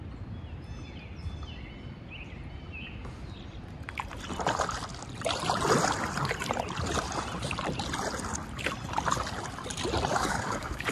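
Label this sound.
kayak paddle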